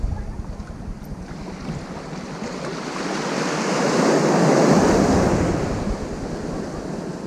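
Gentle sea wave washing in over shallow water right at the microphone, building from about two seconds in to a peak near the middle, then fading away. Light wind buffets the microphone.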